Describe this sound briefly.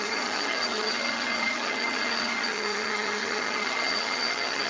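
Oreck Commercial XL upright vacuum cleaner running steadily as it is pushed over carpet, a constant motor whine with a held high tone.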